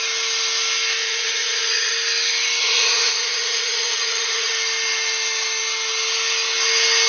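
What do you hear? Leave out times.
Electric wood router running with a steady high whine while its bit cuts a wooden guitar fretboard fed by hand.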